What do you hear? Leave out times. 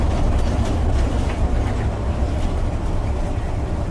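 Cabin noise inside a MAN Lion's City articulated city bus with a biogas engine, under way: a steady low rumble from the engine and the tyres on the road.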